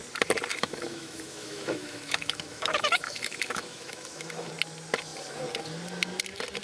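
Plastic housing of an electric fan heater being pressed and worked shut by hand: scattered clicks and knocks of the shell halves, with squeaks of plastic rubbing against plastic about two and a half seconds in. The cheap, flimsy shell is hard to close.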